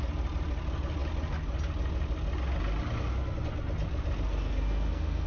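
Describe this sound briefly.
UTB 445 tractor's diesel engine running steadily while driving, heard from inside the cab.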